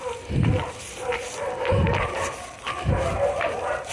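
Slow footsteps on a dirt road, three dull thuds about a second apart, with dogs barking faintly.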